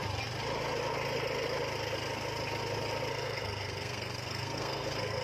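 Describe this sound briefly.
Small motorcycle engine running steadily while riding over a bumpy dirt track, with rattling from the rough ground.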